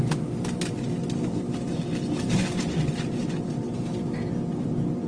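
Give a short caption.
Running noise inside a passenger car of an ICE high-speed train travelling at speed: a steady rumble under a hum of several steady tones.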